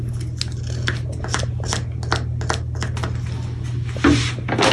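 Plastic feeding syringe drawing up thick guinea pig recovery slurry from a paper cup: a run of small clicks and wet squelches as the plunger is worked, then a few louder scuffing handling noises near the end.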